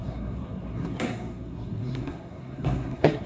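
BMX bike rolling over pavement, then a few sharp knocks and a clatter about two and a half seconds in as the bike comes down in a trick attempt.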